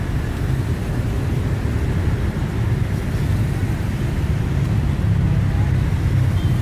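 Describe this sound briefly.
Steady city street traffic noise, mostly motorbikes running past on a busy road.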